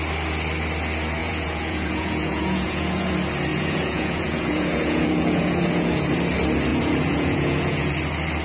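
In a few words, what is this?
hum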